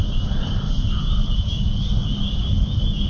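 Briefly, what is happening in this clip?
A steady, high-pitched chorus of crickets at dusk, over a low, even rumble.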